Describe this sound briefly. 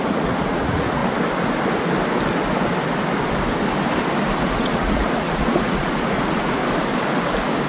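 Steady rush of creek water running over shallow riffles.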